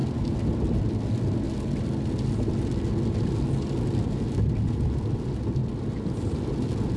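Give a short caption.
Steady road noise heard from inside a car driving on a rain-soaked freeway: a low, even rumble of engine and tyres on wet pavement, with a hiss of rain and spray.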